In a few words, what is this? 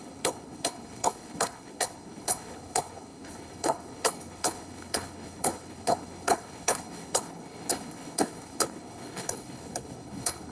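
brush sword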